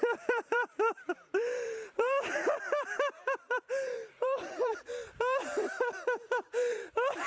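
High-pitched breathless laughter in quick repeated whoops, about three or four a second, running on with hardly a pause.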